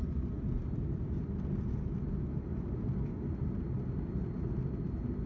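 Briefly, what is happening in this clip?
Airliner's turbofan engines at takeoff thrust, heard from inside the cabin as a loud, steady low rumble while the plane lifts off and climbs.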